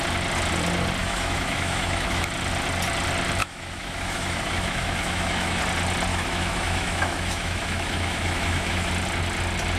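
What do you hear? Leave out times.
Six-cylinder diesel engine of a 1992 International 4900 bucket truck running steadily at idle, with an even low pulse, while it drives the aerial boom's hydraulics as the boom raises and extends.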